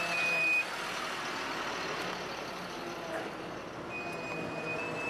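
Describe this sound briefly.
Outrigger warning alarm beeping steadily as the bucket truck's hydraulic outriggers move, over the 2005 Ford F-750's engine running with the PTO engaged to drive the hydraulics.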